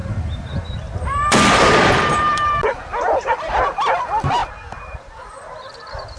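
A rifle shot about a second in, its blast lingering for about a second, followed by dogs barking and yelping.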